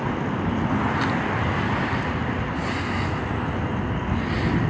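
Steady outdoor background rumble with no distinct event. A few soft puffs of breath near the microphone recur every second or two.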